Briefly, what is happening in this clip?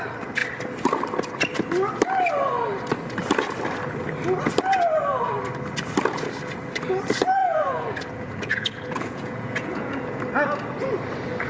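A tennis rally on a hard court.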